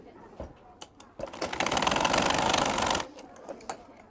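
Singer sewing machine stitching: a short run of rapid, even ticking lasting under two seconds, with a few light clicks before and after.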